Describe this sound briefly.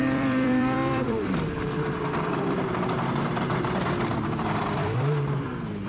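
Snowmobile engine heard from the rider's seat, pitch rising and falling with the throttle.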